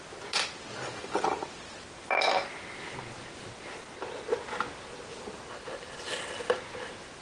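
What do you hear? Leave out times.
Bench-work handling sounds: scattered light taps and clicks as a thin wooden strip is fitted against a wooden box and taped in place.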